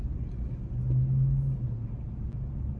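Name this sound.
vehicle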